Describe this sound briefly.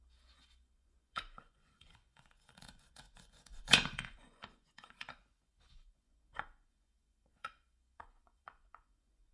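Wooden toy fruit and vegetables handled on a wooden cutting board: light wooden clicks and knocks, and short velcro rips as pieces are cut and pulled apart.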